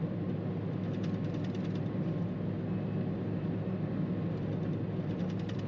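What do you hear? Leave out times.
Heavy diesel farm machinery running steadily while chopping: a constant low engine drone with faint rattles now and then.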